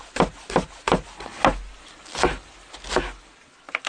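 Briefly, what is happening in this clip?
Kitchen knife chopping green onions on a wooden cutting board.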